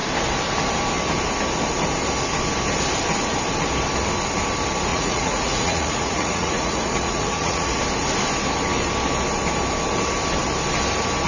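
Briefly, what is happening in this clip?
Water-bottling plant machinery running.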